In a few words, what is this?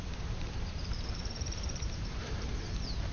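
insect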